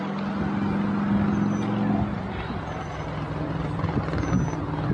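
A steady motor engine drone that fades out about two seconds in, with a few faint, short, high-pitched peeps now and then and louder knocks near the end.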